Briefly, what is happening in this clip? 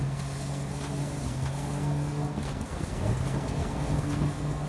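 Jet ski engine running at speed, a steady drone over rushing wind and water.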